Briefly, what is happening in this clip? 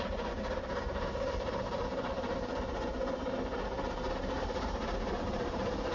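Narrow-gauge ALCO 2-6-2T steam tank locomotive working past with a train of carriages, a steady loud rumble of the engine and the carriages running on the rails.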